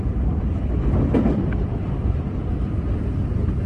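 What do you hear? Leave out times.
A train running at speed, heard from inside the carriage: a steady low rumble of wheels on rail, with clicks and thumps now and then as the wheels cross rail joints.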